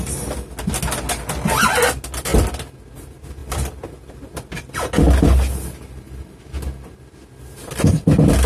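Handling noise: irregular rustles and scrapes as a power cable is handled and the camera is moved, with a sharp knock about two and a half seconds in and louder bursts of rubbing near six and nine seconds.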